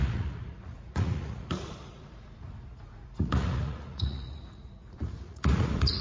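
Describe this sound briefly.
Basketball bouncing on a hardwood gym floor in irregular dribbles and bounces, each hit echoing through the hall.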